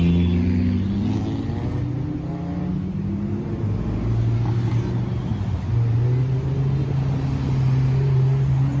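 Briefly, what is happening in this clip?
Supercar engines revving and accelerating. Several engine notes overlap, rising and falling.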